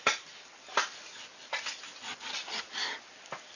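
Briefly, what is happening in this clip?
Cleaver slicing raw beef on a wooden chopping board: irregular knocks as the blade meets the board.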